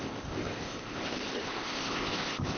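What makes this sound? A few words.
rustling leaves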